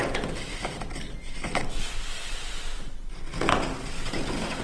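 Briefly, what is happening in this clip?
Carpenter's pencil scratching in quick strokes as it is drawn along the edge of a plywood door panel against a trailer's body, scribing a trim line.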